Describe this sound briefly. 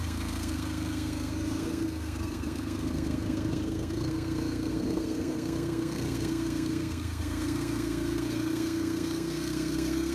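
Yamaha PW50's 49cc two-stroke single-cylinder engine running at a low, steady throttle while riding, its note dipping briefly and picking up again a few times as the throttle is eased off and on.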